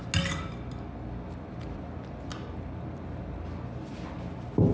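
A metal spoon clinking and knocking against a glass baking dish and a sauce bowl while sauce is scooped and spread: a sharp clink at the start, another just after, a few faint ticks, then a louder knock near the end.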